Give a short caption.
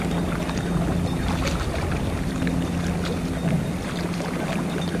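Wind buffeting the microphone in gusts.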